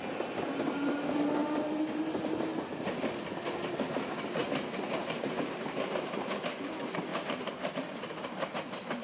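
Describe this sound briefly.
London Underground 1995-stock tube train running over junction pointwork, its wheels clattering rapidly over the switches and crossings.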